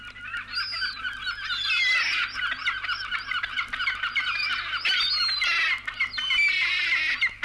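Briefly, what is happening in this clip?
Black-backed gull (kelp gull) calling: long bouts of rapid, repeated notes, with short gaps between bouts and the last bout fainter.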